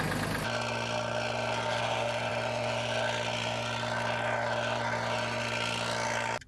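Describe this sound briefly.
LS compact tractor's engine running steadily, heard in separate clips cut together.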